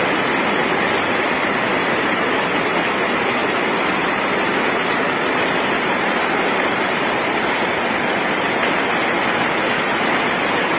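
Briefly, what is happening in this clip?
Very heavy rain falling steadily on a road and roofs, with water pouring off the edge of an awning close by; a dense, unbroken hiss at an even level.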